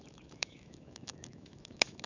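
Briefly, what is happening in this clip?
Log fire crackling in a fireplace.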